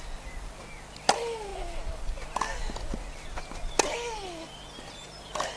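Tennis rally: racquets striking the ball about every 1.3 s, five shots in all. A player lets out a short falling grunt on every other shot.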